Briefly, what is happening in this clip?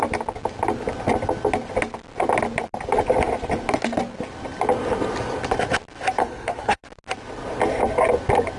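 Irregular clicking and rattling of small hard objects being handled.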